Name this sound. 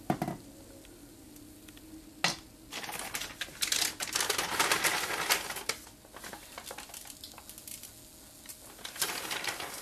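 waffle maker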